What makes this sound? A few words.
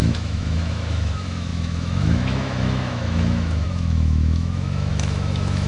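car engine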